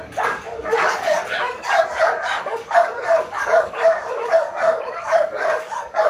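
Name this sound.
dog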